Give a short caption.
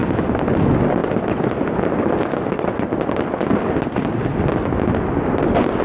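Many fireworks and firecrackers going off at once, a dense, unbroken crackle of bangs and pops with no pause.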